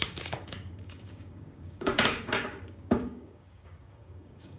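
Tarot cards being shuffled by hand, a quick run of papery clicks, followed about two and three seconds in by two louder swishes of cards being drawn and laid on the table.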